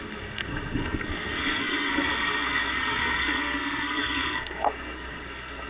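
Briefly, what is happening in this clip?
Scuba diver's regulator breathing, heard underwater: low bubbling exhales alternate with hissing inhales, two breaths in all. Scattered sharp clicks run through it.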